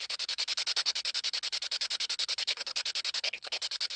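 Ghost-hunting spirit box sweeping through radio stations: hissing static chopped into rapid, even pulses, about a dozen a second.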